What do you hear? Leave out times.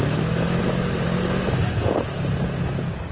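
Yamaha snowmobile engine running under way.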